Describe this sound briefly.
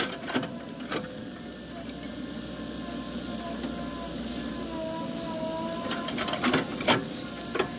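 Diesel engine of earthmoving machinery running steadily, its pitch rising and falling slightly as it works.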